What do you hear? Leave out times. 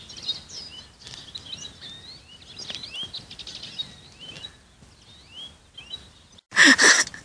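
Small finches chirping and twittering in quick runs of high calls.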